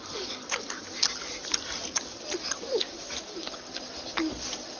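A grizzly bear licking a cub's face: wet licking and mouth clicks, with the cub giving several short whimpers.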